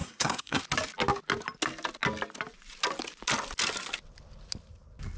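Dry sticks and branches clattering and snapping as they are piled up for a campfire: a quick run of sharp wooden cracks and knocks that stops about four seconds in.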